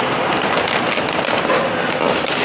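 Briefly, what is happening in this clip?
Paper being handled, making irregular soft crinkling and clicking.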